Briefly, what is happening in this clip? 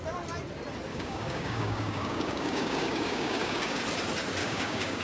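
A loud rushing noise, dotted with faint clicks.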